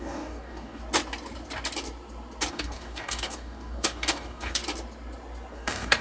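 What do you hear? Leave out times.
Kodak Carousel 4400 slide projector's mechanism clicking and clunking in irregular bursts as the remote cycles the slide tray, over a steady hum.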